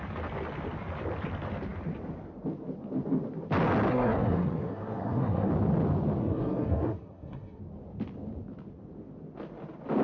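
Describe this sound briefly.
Steady heavy rumbling noise.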